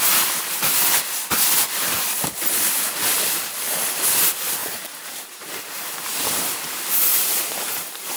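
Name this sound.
sleeping bag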